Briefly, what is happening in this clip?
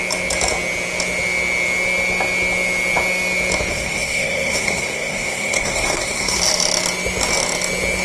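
Electric hand mixer beating butter and confectioners' sugar.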